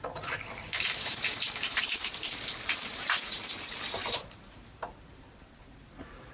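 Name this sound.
running water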